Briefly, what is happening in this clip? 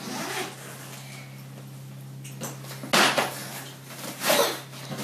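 A black soft-sided case being opened and unpacked on a wooden floor.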